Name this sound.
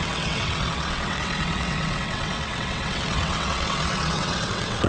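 truck door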